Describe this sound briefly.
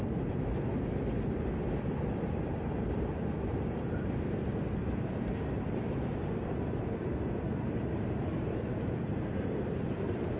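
Freight train cars rolling past over a grade crossing: a steady noise of steel wheels running on the rails, with no change in level throughout.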